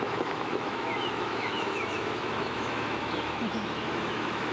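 Heavy Mercedes-Benz dump truck running steadily as it drives along a gravel road, a constant engine and tyre noise. Birds chirp faintly a few times.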